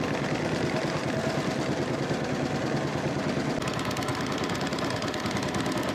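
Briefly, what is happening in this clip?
Small boat's engine running steadily under way.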